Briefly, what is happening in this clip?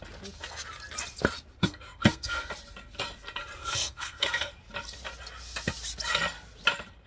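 A foam sleeve being forced down over a steel load bar, rubbing and scraping in uneven strokes, with several sharp metal clinks as the bar knocks against the metal tube it stands on. The foam is lubricated with WD-40 but still grips the bar.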